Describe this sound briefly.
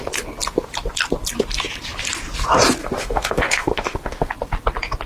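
Close-miked eating.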